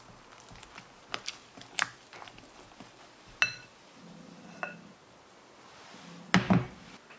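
Silicone spatula folding thick genoise batter in a glass mixing bowl: soft squelching with scattered taps and scrapes against the glass, two of which ring out like a glass ping. Near the end a louder double knock as something is set down on the counter.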